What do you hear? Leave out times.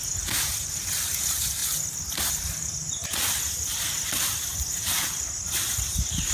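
Sickle blade cutting through stems of CO3 hybrid Napier grass at the base of a clump: about six sharp cutting snaps at uneven intervals. A steady high insect drone runs behind.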